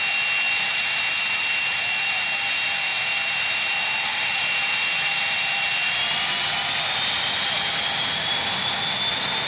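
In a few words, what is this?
jet engine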